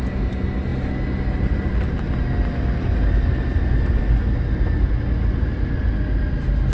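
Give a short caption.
A car driving, heard from inside the cabin: a steady low rumble of engine and road noise, with a faint tone slowly rising and falling.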